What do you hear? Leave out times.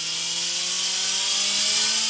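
Kawasaki Z900's 948 cc inline-four running under load on a roller dynamometer, revving up through the gears.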